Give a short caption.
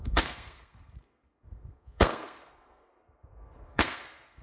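Handgun fire from a Hi-Point .380 ACP pistol and a Heritage Rough Rider revolver.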